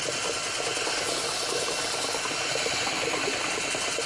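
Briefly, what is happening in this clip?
Electric drill with a mixing paddle running at a moderate, steady speed, stirring two-part water-based epoxy primer in a bucket: a steady motor whine with small scattered knocks from the paddle in the bucket.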